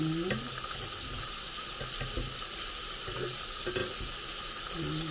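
Batter-coated prawns deep-frying in hot oil, a steady sizzle throughout, with a few light clicks of chopsticks against the pan.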